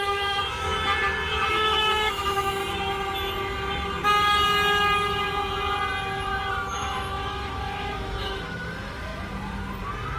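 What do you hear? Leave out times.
Many car horns sounding together from a slow-moving convoy of cars, several held as steady tones.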